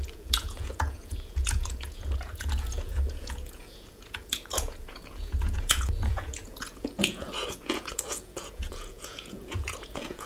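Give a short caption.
Wet eating sounds of fish head and fish curry eaten by hand: chewing, lip smacks and sucking at the bones.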